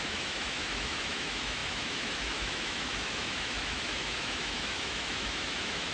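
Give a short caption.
Water pouring over a concrete canal dam spillway and splashing into the pool below: a steady, even rushing.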